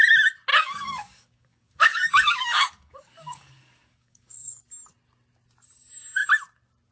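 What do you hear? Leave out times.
Husky puppy calling out in a run of high-pitched yelps and howl-like cries, some falling in pitch.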